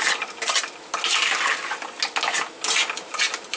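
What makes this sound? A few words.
stirring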